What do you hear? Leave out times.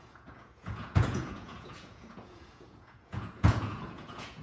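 Boxing gloves punching a double-end bag.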